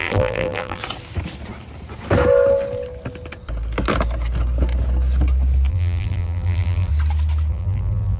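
Cardboard cases of aluminium drink cans set down on asphalt: two heavy thuds, each with a short metallic ring from the cans inside, then a sharp knock as a case is handled. A steady low hum starts about three and a half seconds in.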